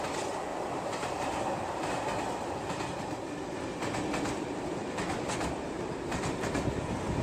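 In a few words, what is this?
freight train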